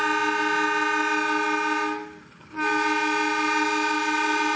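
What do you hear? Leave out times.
Diesel locomotive horn sounding two long blasts, a steady chord of several tones.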